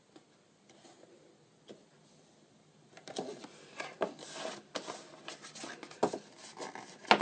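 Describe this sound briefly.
Hands pressing and smoothing a freshly glued paper panel onto a card box, paper and card rustling and rubbing, with a few sharp clicks and knocks as the box is handled on the desk.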